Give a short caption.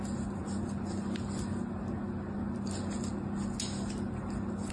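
A fine needle scraping lines into bars of soap.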